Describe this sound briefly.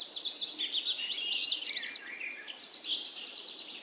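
Songbirds singing and chirping.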